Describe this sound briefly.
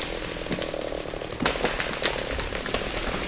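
A small engine running with a steady rasping buzz.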